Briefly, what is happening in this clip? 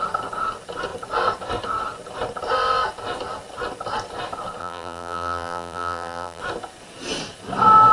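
Cricut Joy cutting machine drawing with its foil transfer tool.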